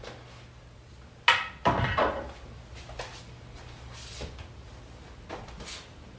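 A sharp knock about a second in, followed by a short clattering rattle that dies away within about half a second. Fainter soft knocks of handling follow.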